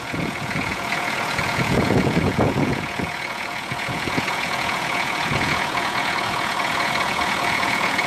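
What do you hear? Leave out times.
Detroit Diesel 6.2-litre V8 diesel idling steadily with its even diesel clatter, heard close up in the open engine bay.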